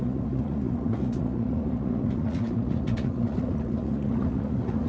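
Electric-powered Königssee passenger boat under way: a steady hum from the drive with a constant low rumble of water along the hull.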